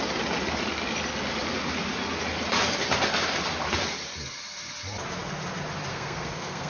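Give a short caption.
Motorised Lego train running on plastic track.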